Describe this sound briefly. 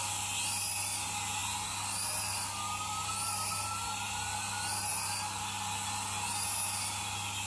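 Toy RC coaxial helicopter's small electric rotor motors whining steadily in flight.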